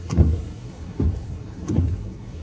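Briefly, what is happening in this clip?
Rain pelting a car.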